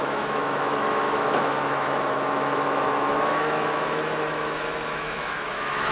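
Snowmobile engine running steadily as the machine drives along, getting louder near the end as it comes closer.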